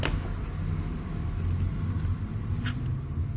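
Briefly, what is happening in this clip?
Scattered small clicks and taps of an opened smartphone's parts and battery being handled.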